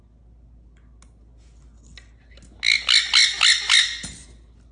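A Nanday conure squawking: a rapid string of about five loud, rasping squawks, starting about three seconds in and lasting about a second and a half.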